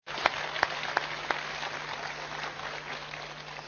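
Audience applauding, cutting in just after the start and slowly dying away, with a few sharper single claps standing out in the first second and a half. A low steady hum runs underneath.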